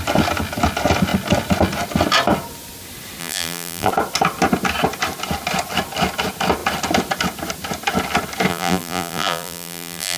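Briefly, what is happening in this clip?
Screwdriver backing out the screws of an HP access point's circuit board. Stretches of rapid clicking and scraping are broken by a few sharp single clicks.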